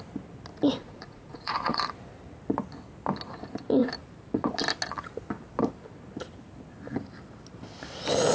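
Irregular light clicks and taps of a plastic toy horse figure being handled and moved against toy stable fences, with a short hissing rush near the end.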